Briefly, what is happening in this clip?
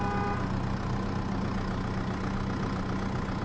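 Toy-vehicle engine sound running steadily.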